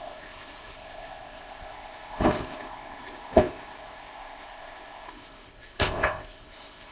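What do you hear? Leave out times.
Kitchen tap running into a sink, a steady rush broken by about seven short knocks and clatters as things are handled at the counter.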